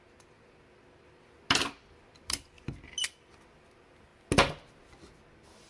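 Locking vise pliers and locking forceps being released and set down: five sharp metallic clicks and clacks, the loudest about one and a half seconds in and again near the end, with three lighter clicks between.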